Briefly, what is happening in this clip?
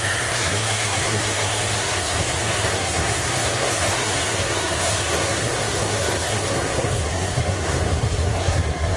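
Boeing 737-800's CFM56-7B turbofans running at taxi power with a steady whine.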